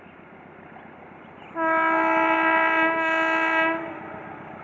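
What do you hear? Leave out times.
Diesel locomotive horn of an approaching passenger train.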